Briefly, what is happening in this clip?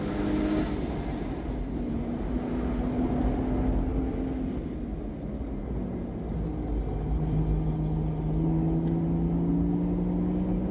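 Porsche Boxster S flat-six with a modified exhaust, driven hard on a track lap.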